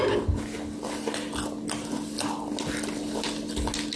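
Close-up sounds of a person eating fried chicken: scattered small clicks of chewing and handling, a short breathy burst at the start and a sharper knock just after four seconds, over a steady low hum.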